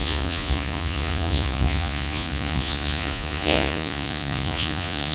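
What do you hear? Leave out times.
Garden ambience.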